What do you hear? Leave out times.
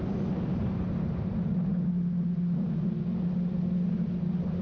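Sky Surfer 3 RC plane's electric motor and propeller whining in flight, heard from a GoPro strapped to the plane, over a steady rush of wind.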